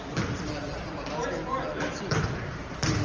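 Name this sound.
basketball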